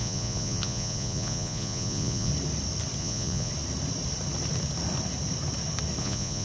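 Night insects chirring in a steady, high-pitched chorus, with a few faint scattered clicks.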